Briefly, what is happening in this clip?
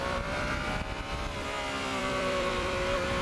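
Yamaha MT-09 inline three-cylinder motorcycle engine running under way through its quiet exhaust. Its pitch rises and falls a few times as the bike speeds up and eases off, over a steady rush of wind.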